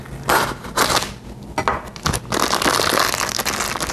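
Plastic sausage wrapper crinkling and tearing as it is pulled open by hand, densest in the second half, with a few sharp knocks about half a second in.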